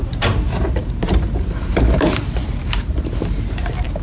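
Small, scattered clicks and rustles as metal ring-snap parts and a nylon webbing strap are handled and fitted onto the die of a hand snap press. There are about half a dozen light knocks, with the sharpest about two seconds in.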